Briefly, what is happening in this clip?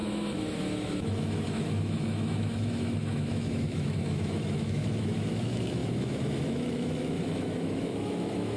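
Dirt track race car's V8 engine at racing speed, heard from inside the cockpit, its pitch dropping as the driver lifts off for the turns and climbing again down the straights, several times over.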